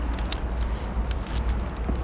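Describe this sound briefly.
Scattered light metallic clicks and clinks of via ferrata climbing gear, carabiners and lanyards knocking on the rock and the steel safety cable, over a low steady rumble.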